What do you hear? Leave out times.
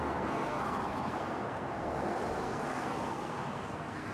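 Road traffic on the adjacent bridge lanes: a steady hiss of passing cars' tyres.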